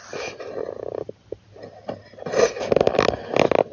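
Handling noise from a camera being turned and repositioned: rubbing and scraping at first, then a quick run of clicks and knocks, loudest near the end.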